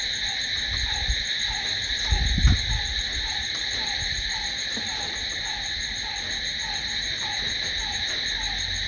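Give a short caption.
Night chorus of crickets: a continuous high trilling.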